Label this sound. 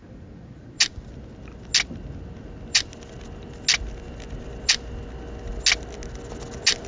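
clock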